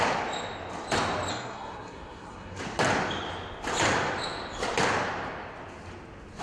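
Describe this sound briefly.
A squash rally.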